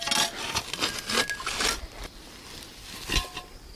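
Digging and handling in soil and grass roots: a string of short scrapes, rustles and crunches as a small rusty steel wheel rim is worked loose and lifted out of the hole. A brief metallic clink rings right at the start.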